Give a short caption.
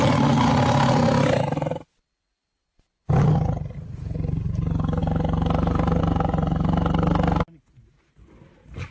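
Big cats roaring: two long, loud roars.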